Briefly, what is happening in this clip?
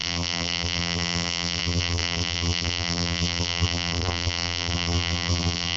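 Steady, high-pitched chorus of crickets and other night insects trilling.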